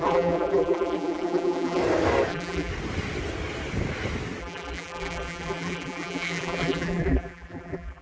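Amtrak Northeast Regional train's horn sounding a long blast of several notes at once as the train comes in, cutting off about two seconds in. Then the noise of the passenger cars passing at speed, which drops away suddenly near the end as the last car clears.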